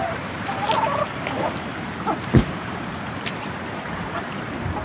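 Chickens making a few soft, short calls, with one sharp knock about two and a half seconds in.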